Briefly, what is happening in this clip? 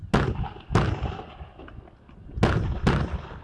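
Aerial fireworks shells bursting overhead.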